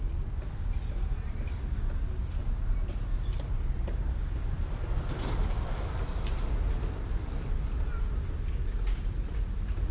Düsseldorf, Hofgarten, Kö Passage
Mittags in der Kö Passage, Stein Beton hallende Schritte, passierende Fahrradfahrer, das Rauschen des darüber hinwegrollenden Verkehrs.
soundmap nrw: topographic field recordings & social ambiences
Duesseldorf, Germany, 21 August 2008, 09:40